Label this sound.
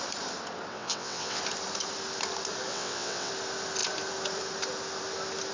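assembly line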